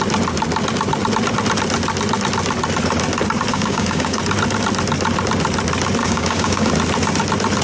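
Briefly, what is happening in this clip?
Gardena push leaf collector rolling over a lawn, its wheel-driven brush roller giving a rapid, even clatter as it sweeps leaves into the bag.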